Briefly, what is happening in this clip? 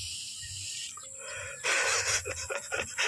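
A young girl's breathy gasps and giggling.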